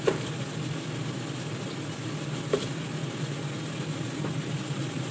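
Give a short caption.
A kitchen knife knocking on a cutting board while cutting carrot.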